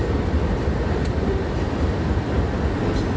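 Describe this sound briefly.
Freight train of grain hopper wagons rolling past: a steady rumble and rattle of wagons and wheels on the rails, with scattered clicks.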